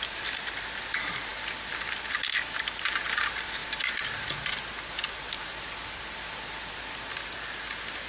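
Quick light clicks and taps of fishing tackle being handled at an angler's seat box, packed close together over the first half, then thinning to a few faint ticks.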